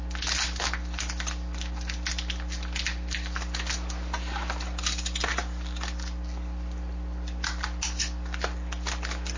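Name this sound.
plastic wrapper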